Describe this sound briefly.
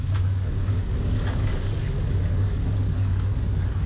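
Sportfishing boat's engines running with a steady low hum, with a few light knocks from gear in the cockpit.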